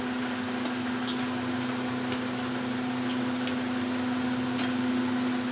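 A steady mechanical hum on one pitch, like a running appliance or fan, with a few faint clicks scattered through it.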